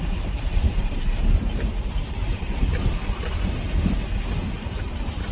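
Wind buffeting the microphone over the low, uneven rumble of a vehicle in motion.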